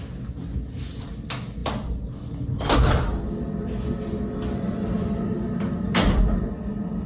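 A shower booth's black-framed frosted-glass door being handled and opened: a couple of small clicks, then a sharp knock about two and a half seconds in and a second knock about five and a half seconds in.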